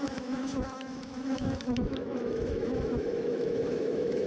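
Agitated honeybees buzzing close around the open hive, one wingbeat hum wavering past, with a few sharp clicks. From about halfway a louder steady rushing sound sets in, a handheld butane torch burning into the bee smoker to relight it.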